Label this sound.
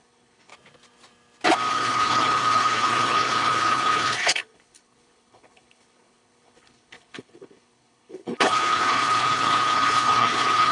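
drill press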